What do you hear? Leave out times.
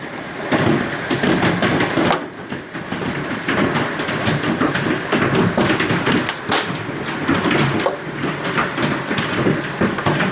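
Heavy rain mixed with hail falling on tarmac: a dense steady rushing patter, with many sharp ticks and a few louder knocks of hailstones striking hard surfaces.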